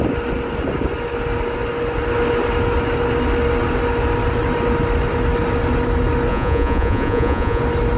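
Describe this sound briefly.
Steady drone of a ship's engines and machinery under way, with a constant hum over a low rumble, and wind on the microphone.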